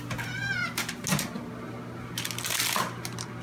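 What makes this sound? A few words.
cat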